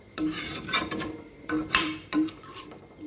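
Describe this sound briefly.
A ladle stirring thin pumpkin curry gravy in a kadai, scraping against the pan in a series of irregular strokes.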